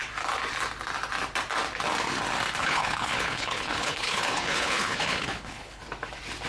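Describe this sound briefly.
Scissors cutting through a woven plastic feed bag, the bag rustling and crinkling as it is handled and cut.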